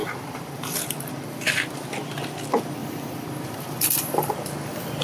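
A few faint, short clicks and rustles over a quiet background, the sharpest click about two and a half seconds in and a brighter rustle about three and a half seconds in.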